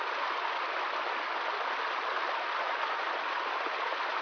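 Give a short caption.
Small woodland stream splashing over rocks in a little cascade: a steady running-water sound.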